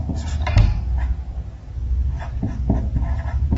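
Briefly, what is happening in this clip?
Marker pen writing on a whiteboard: a run of short, irregular scratchy strokes, over a faint steady low hum.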